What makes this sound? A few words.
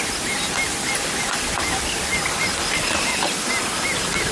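bird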